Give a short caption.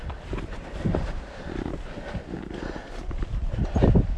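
Hiker's footsteps on bare sandstone, with indistinct voices of other hikers in the background.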